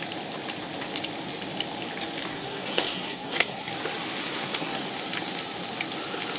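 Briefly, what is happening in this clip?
Eggs and bread frying in a pan on a Coleman propane camp stove, sizzling steadily with scattered small pops.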